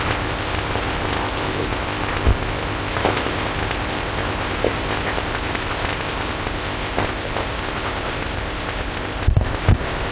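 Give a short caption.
Steady hiss and low hum of a worn 1930s film soundtrack, broken by a few sharp pops at irregular moments.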